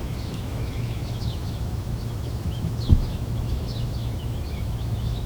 singing birds, plane crossing the sky and in the background the sound of the motorway a1
the city, the country & me: may 6, 2011
Solingen, Germany